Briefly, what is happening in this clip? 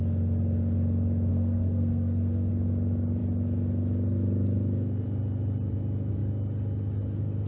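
Air-cooled flat-four engine of a 1973 VW 1302 Super Beetle, fitted with dual Weber carburetors, running at highway cruise, heard from inside the cabin with road noise.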